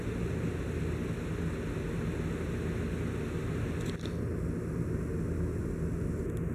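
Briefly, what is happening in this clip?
Steady low rumbling hum that holds even throughout.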